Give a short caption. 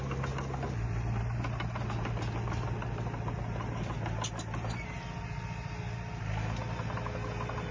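Diesel engine of heavy construction machinery running under load, its note shifting several times, with fast rattling clicks over it.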